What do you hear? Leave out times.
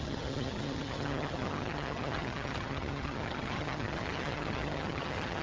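Twin electric motors and propellers of a MyTwinDream FPV plane humming steadily in flight, with heavy wind rush on the onboard camera's microphone.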